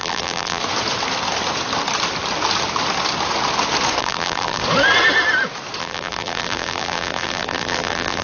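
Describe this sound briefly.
Horses whinnying.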